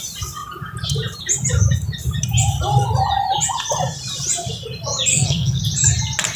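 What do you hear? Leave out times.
Small birds chirping and twittering over and over, with a low rumble underneath and an occasional sharp click.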